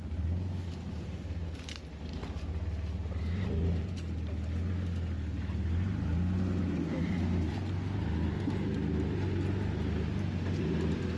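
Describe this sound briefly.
Jeep Wrangler engine running at low revs while driving an off-road trail, its drone rising and falling.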